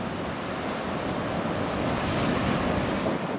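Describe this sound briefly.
Boeing 767-300 twin-jet airliner on final approach.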